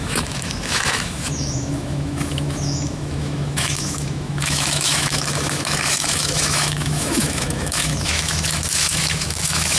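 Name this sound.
leaves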